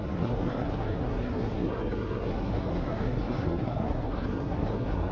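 Strong wind buffeting the microphone: a loud, rough, fluttering rumble.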